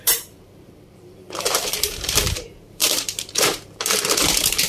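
A plastic bag of shredded cheese crinkling as it is handled, in four or five rustling bursts, with one sharp click just before.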